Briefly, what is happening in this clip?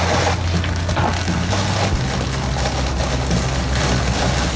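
Thin plastic packaging bag crinkling and rustling as a sweatshirt is unwrapped and pulled out, with a few sharper crackles, over a steady low hum.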